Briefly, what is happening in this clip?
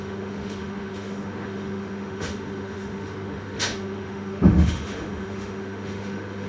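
Steady electrical hum of a quiet room.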